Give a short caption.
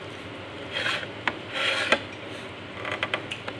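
Close-up eating sounds: rubbing and crisp crunching as fresh gerger (arugula) leaves and stems are handled and chewed.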